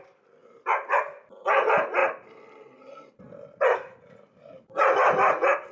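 A dog barking angrily in rapid volleys of several barks each, with short pauses between them and one single bark a little past the middle.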